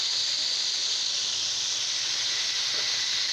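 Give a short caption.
Chicken pieces shallow-frying in hot oil in a steel pan.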